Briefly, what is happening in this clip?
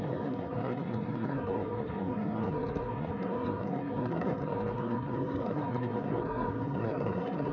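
Yamaha 20 hp outboard motor running flat out at a steady high pitch over a rush of water and wind.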